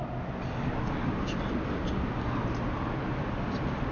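Steady low background rumble, like road traffic, with a few faint light ticks.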